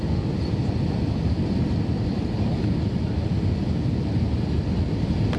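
Airbus A319-132 cabin noise on approach: a steady low rumble of its IAE V2500 engines and airflow over the fuselage, heard from a window seat. A light click near the end.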